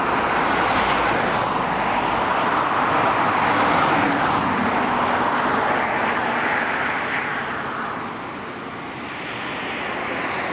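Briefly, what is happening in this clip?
Three-cylinder Peppercorn A1 Pacific steam locomotive 60163 Tornado working hard with a passenger train, the exhaust and the train's running making a steady rumbling rush.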